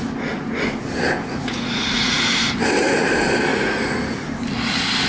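A person breathing slowly in and out through a Finnish military M61 full-face gas mask: faint, airy breaths, about three of them from about one and a half seconds in.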